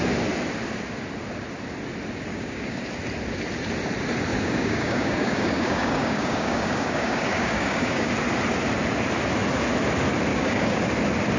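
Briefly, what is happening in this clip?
Sea surf breaking and washing up a sandy shore, a continuous rushing noise that swells and eases with each wave.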